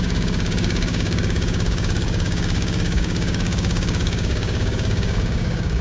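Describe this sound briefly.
Two-wheel walking tractor's single-cylinder diesel engine running steadily under load as it pulls a loaded passenger trailer, a fast, even chugging that holds constant.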